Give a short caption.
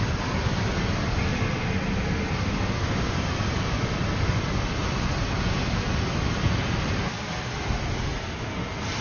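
Steady rushing background noise of a workshop.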